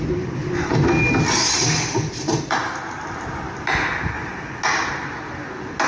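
Film soundtrack played in a cinema and picked up by a phone: five sharp impact hits roughly a second apart, each with a ringing tail, over a low background.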